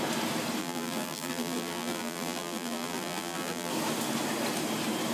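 Steady rushing outdoor din of a burning apartment building under hose streams, with a faint low hum. A single sharp click comes about a second in.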